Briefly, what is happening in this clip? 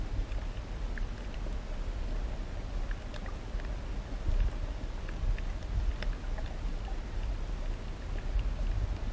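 Underwater reef ambience picked up by a camera in its underwater housing: a steady low rumble of moving water, with scattered sharp clicks throughout.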